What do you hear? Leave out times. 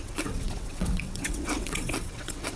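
Close-miked chewing of shrimp, scallops and rice in a creamy sauce.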